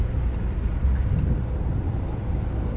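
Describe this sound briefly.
City street ambience at a busy road junction.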